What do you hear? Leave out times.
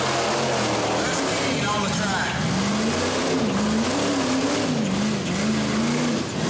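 Rock bouncer buggy's LS V8 engine revving hard again and again, the pitch rising and falling as the throttle is worked on a steep rocky climb.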